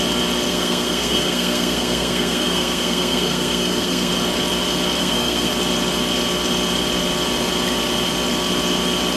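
Steady hum of reef aquarium pumps with water circulating: a constant low drone and water hiss, with a thin high whine running through it.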